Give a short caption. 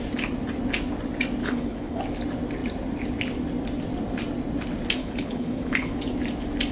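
Two people eating chicken biryani by hand: wet chewing and lip-smacking clicks, and fingers working the rice on their plates, over a steady low hum.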